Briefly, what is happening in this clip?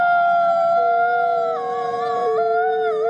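Gray wolf howling in long, drawn-out notes.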